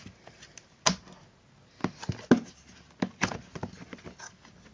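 Scattered light clicks and knocks of dishes and plastic food containers being handled on a table, about a dozen irregular taps.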